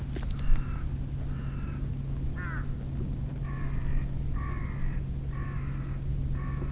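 A crow cawing again and again: a few short caws, then four longer caws just under a second apart. A steady low hum and low rumbling noise run underneath.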